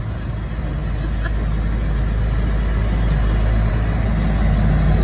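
Truck-drawn leaf vacuum running, a steady low engine drone that grows gradually louder toward the end.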